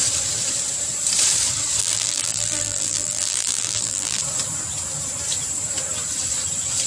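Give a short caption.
A steady, high-pitched drone of insects in the undergrowth, holding one even tone throughout.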